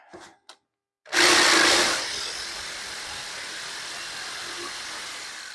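Corded jigsaw cutting the inside hole out of a small block of scrap wood. It starts about a second in, is loudest for the first second, then runs steadily and dies away at the very end.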